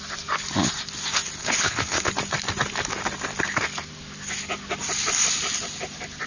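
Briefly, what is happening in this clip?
Dog digging a hole in grassy soil with its front paws.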